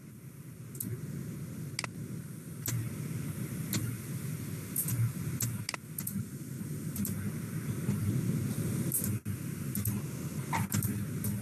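Steady low background rumble with a dozen or more scattered sharp clicks, mouse clicks from a computer being operated.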